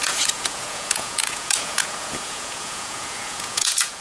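Sharp clicks and taps from handling a phone while elastic bands are fitted round it to clamp the newly glued screen. They come as a scattered series of single clicks, with the loudest about four seconds in.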